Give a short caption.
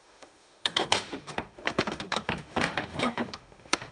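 Metal latches and a locking-bar handle on a moving truck's cargo box doors being unlatched, in bursts of clacking and rattling.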